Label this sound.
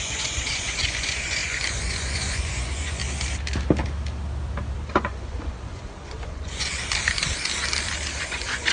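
spray can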